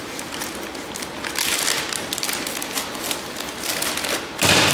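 Clear plastic packaging bags crinkling as they are handled and cut open with scissors, with one sudden loud noise near the end.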